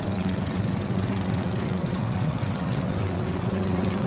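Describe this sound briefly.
An engine idling steadily.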